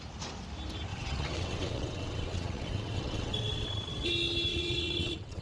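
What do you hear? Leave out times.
Vehicle horns in road traffic.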